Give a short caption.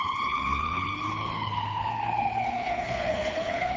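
Ambulance siren on a slow wail.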